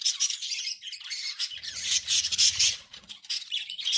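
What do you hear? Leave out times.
A flock of budgerigars chattering, with high chirps and squawks.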